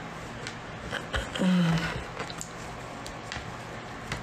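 Light scattered clicks and taps, about eight in a few seconds, with a short wordless vocal sound from a woman about one and a half seconds in.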